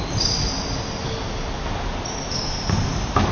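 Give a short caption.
Basketball game at a distance on a wooden gym floor.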